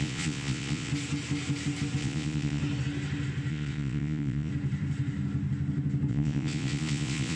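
Large lion dance drum beaten in a fast, dense roll, with hand cymbals clashing along. The cymbals drop back for a couple of seconds past the middle, then come in again near the end.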